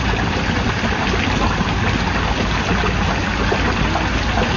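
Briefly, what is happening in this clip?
Steady trickling of running water.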